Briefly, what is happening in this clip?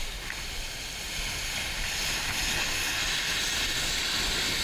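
Wind buffeting the microphone over the hiss of surf breaking and washing against rocks below.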